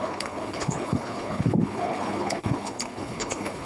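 Computer mouse clicking about half a dozen times, sharp short clicks spread through, over a steady background hiss. A few dull low thumps come in between, the loudest a little before halfway.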